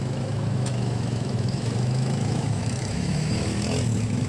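A motor running steadily with a low drone, and a single light click about a second in.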